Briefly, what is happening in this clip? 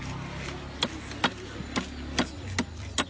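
Bhetki (barramundi) being scaled by drawing it against the edge of an upright boti blade.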